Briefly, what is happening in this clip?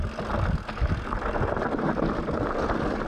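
Mountain bike riding down a dirt trail: wind buffeting the camera microphone over the tyre noise, with a few sharp knocks from the bike on rough ground.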